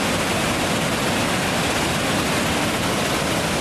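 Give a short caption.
Waterfall in flash flood: a muddy torrent rushing over rock ledges in a steady, unbroken rush of water.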